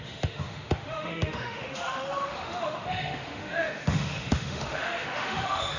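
A volleyball bounced three times on a hard gym floor, about half a second apart, as a pre-serve routine, echoing in the hall. Two sharper ball hits follow a little after three and a half seconds in, with voices calling around the court.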